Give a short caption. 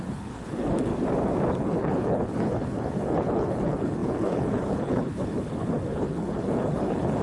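Wind buffeting the camera microphone in a steady low rumble.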